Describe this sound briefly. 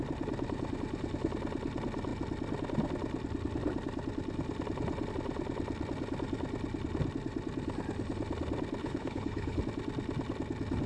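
Outboard motor idling at slow trolling speed: a steady running sound with a fast, even pulse.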